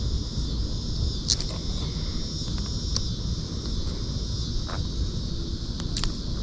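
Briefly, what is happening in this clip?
Steady high-pitched chorus of insects.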